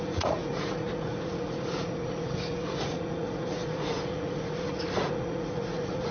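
Long knife sawing back and forth through a chocolate sponge cake: soft, faint rasping strokes, with one sharper click about half a second in.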